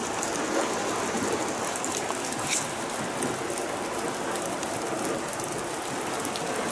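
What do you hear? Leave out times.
Light rain falling.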